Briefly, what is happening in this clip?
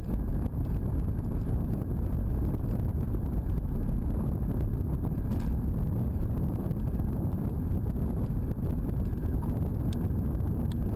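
Loud, steady wind rumble on the microphone of a camera riding on a mountain bike going fast on asphalt.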